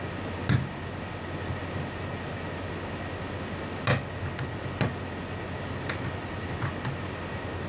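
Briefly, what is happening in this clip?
Lockpick clicking against the pins inside a MILA Evolution euro profile cylinder during single-pin picking.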